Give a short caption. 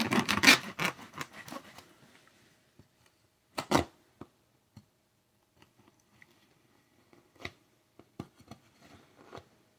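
A cardboard shipping box being worked open.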